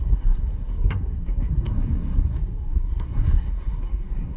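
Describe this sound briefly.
Rough, rumbling wind and water noise on the camera's microphone over the boat's side.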